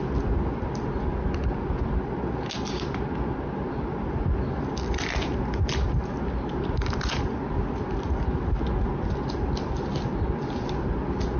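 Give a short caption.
Scattered light clicks and rustles at irregular intervals.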